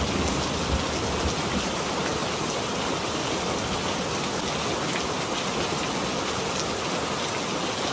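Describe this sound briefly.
Steady rain falling, an even hiss with no breaks.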